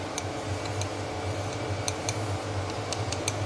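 Light, irregular clicks and ticks of metal and plastic handling as a piston is oiled over the bench, about ten in all, over a steady low workshop hum.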